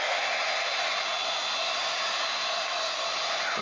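Steady, even hiss of background room noise, with no distinct event in it.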